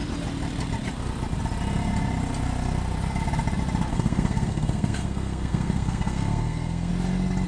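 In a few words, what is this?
traffic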